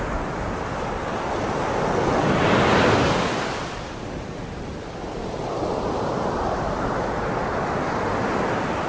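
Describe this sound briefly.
Ocean surf breaking on a sandy beach.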